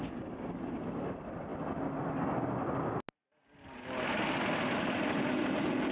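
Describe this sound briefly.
Steady motor vehicle engine and road noise.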